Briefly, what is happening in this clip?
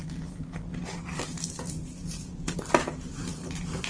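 Hands crushing and crumbling a dried baking soda cake topped with sprinkles: irregular dry crunches and crackles.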